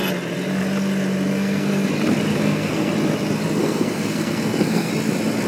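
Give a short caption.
Quad (ATV) engine running as it is ridden over a dirt trail, its note shifting a few times as the throttle changes.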